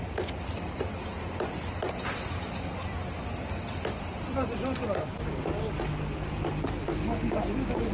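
Butcher's cleaver chopping buffalo meat and bone on a wooden block: sharp, irregular knocks about a second apart, coming closer together in the second half.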